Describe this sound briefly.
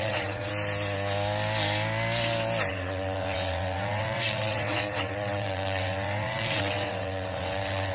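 Backpack brush cutter's small two-stroke engine running at high speed, its pitch dipping and recovering over and over as the blade bites into thick grass and saplings, with the swish of cut vegetation.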